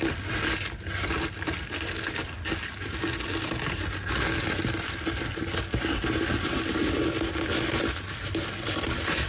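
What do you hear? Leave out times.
Plastic bubble wrap crinkling and rustling as it is handled and pulled off a package, with irregular crackles and a few louder sharp crinkles.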